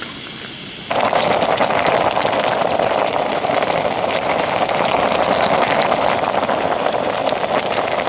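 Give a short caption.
Beef sizzling as it fries.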